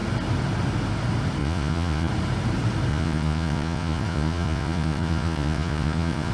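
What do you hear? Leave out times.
Car engine idling steadily, heard from inside the cabin as a low, even hum.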